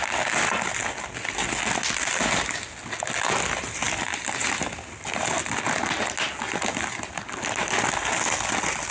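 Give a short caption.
Bubble wrap and a clear plastic bag crinkling and rustling as hands unwrap a parcel, irregular and uneven.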